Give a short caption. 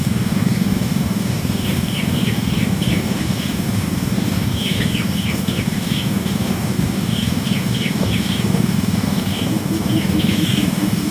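Forest ambience.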